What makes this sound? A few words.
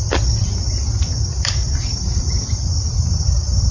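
rifle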